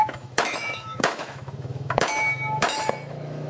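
A string of about five pistol shots over roughly three seconds, each followed by the ringing clang of struck steel targets, with a few lighter clicks near the end.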